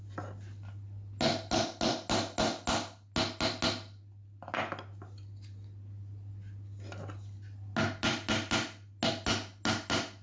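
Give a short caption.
Small hammer tapping a thin metal pin into a 3D-printed plastic toy.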